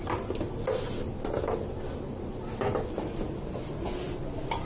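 Several short plastic clicks and knocks from an electric sandwich maker as its lid is closed and fastened, the loudest about three seconds in.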